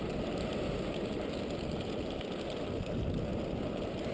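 Hard plastic wheels of a Big Wheel tricycle rolling fast over asphalt: a loud, steady, rough rumble with small rattles, swelling briefly about three seconds in.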